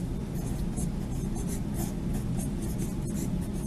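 Pen writing on lined spiral-notebook paper: a run of short, quick strokes over a low steady background hum.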